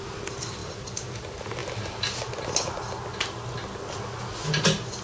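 Light, scattered ticks and pats of chopped scallions being sprinkled by hand onto rolled-out dough on a wooden board, with a slightly louder tap near the end, over a faint steady hum.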